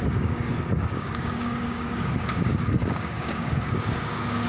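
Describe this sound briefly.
Diesel engines of heavy earthmoving machines working coal in a ship's hold: a steady low rumble with a humming tone that comes and goes.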